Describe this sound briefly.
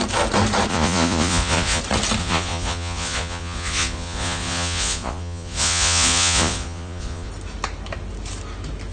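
Serrated bread knife sawing through a crusty loaf on a wooden board.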